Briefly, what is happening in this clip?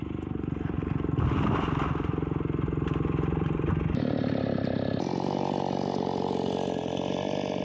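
Maestro Plus CS6500L two-stroke petrol chainsaw cutting through teak trunks, the engine revving up and falling back over and over.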